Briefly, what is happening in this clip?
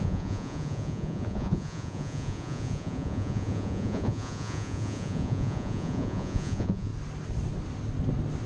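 Cobia 237 center-console boat under way: its outboard motor drones steadily while wind buffets the microphone and water rushes and slaps against the hull.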